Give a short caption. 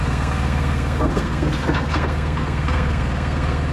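DAF XF 480 truck's diesel engine running at a steady speed, driving the hydraulics of the truck-mounted Kennis 14R loader crane.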